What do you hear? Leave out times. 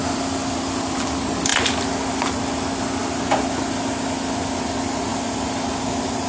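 Steady hum of running workshop machinery with a constant low tone, broken by a few short sharp clicks.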